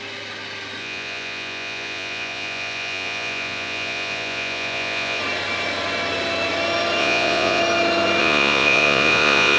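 Steyr tractor's diesel engine working steadily under load as it pulls a reversible plough through the soil. The sound grows gradually louder as the tractor comes up to and passes close by.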